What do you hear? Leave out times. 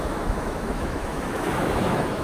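Lake Superior waves breaking and washing up a beach in choppy, wind-driven surf.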